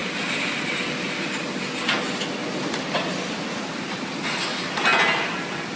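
Abbey Etna tube mill running: steady mechanical noise with a few louder knocks.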